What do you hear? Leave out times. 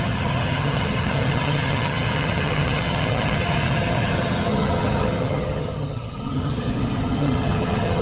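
Caterpillar D7R crawler dozer's diesel engine running steadily while it pushes earth.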